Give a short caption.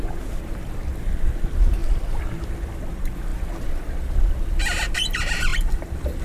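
Wind buffeting the microphone on a small boat at sea, over a low steady hum from the boat.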